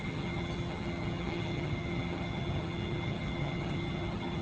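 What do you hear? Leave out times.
Electric passenger train drawing slowly into the platform.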